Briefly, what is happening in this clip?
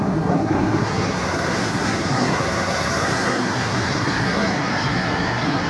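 Two-car V/Line Sprinter diesel railcar set passing close at speed.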